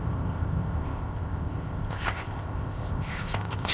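Page of a hardcover picture book being turned, with a few brief papery rustles in the second half, over a steady low background rumble.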